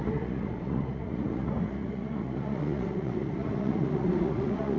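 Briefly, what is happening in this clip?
Running sound inside a Keio Series 5000 motor car. The hum of its Hitachi IGBT-VVVF inverter and traction motors over the wheel and track rumble grows steadily louder as the train gathers speed, with the motor tones edging slightly upward.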